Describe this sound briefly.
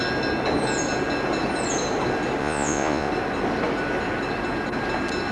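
Diesel freight trains passing close by. First a single diesel locomotive runs past with a steady high whine over its engine.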